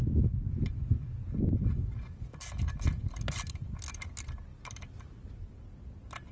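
3/8-inch ratchet clicking in quick runs as it snugs the drain bolt into a Suzuki Burgman 400's final drive case, with a single click near the end. A low rumble fills the first couple of seconds.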